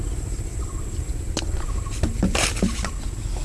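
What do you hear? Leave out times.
A plastic jar handled among leaves: a few short clicks and rustles, over a steady low rumble.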